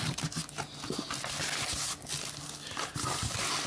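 A knife cutting the packing tape on a cardboard shipping box and the flaps being pulled open: scattered sharp knocks and clicks of handled cardboard, with a stretch of scraping in the middle.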